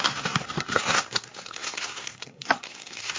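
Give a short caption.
Plastic parts bag from a Lego set crinkling as it is handled.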